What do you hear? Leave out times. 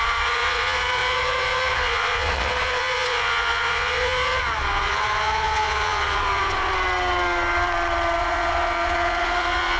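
Moto2 race bike's Honda 600 cc four-cylinder engine running hard, heard from the bike itself.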